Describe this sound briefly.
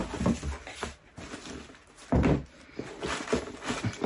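Cardboard shoebox being handled and opened.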